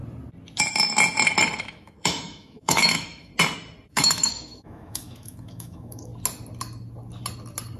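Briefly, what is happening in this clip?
Glassware clinking.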